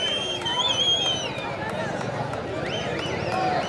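Spectators' crowd noise: a steady hubbub of many voices with scattered higher-pitched shouts and calls.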